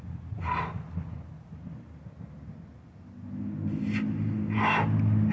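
A man's sharp, forced breaths as he strains through heavy kettlebell presses: one about half a second in and two more near the end, over a low steady rumble that grows louder from about halfway.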